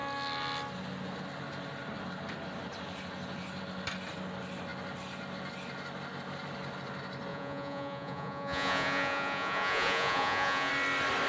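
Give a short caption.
Automatic wood-turning lathe shaping wooden hammer handles: its electric motors run with a steady hum.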